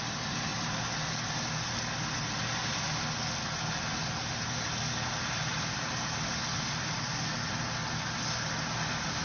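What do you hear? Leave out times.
Gleaner combine harvesting wheat.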